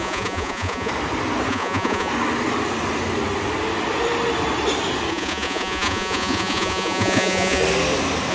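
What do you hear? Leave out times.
City street traffic: motor vehicles running and passing on the road.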